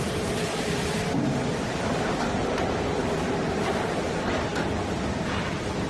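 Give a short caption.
Plastic pipe threading machine running: a steady hissing machine noise with a few sharp clicks and knocks at irregular intervals.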